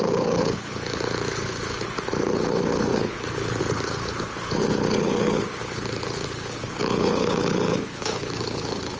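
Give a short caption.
Domestic tabby cat purring continuously while its head is stroked.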